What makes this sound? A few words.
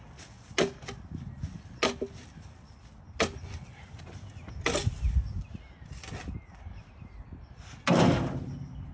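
shovel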